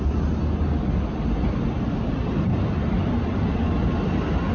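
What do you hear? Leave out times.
N700-series Shinkansen train moving along the platform, a steady rumble of wheels and running gear that grows louder.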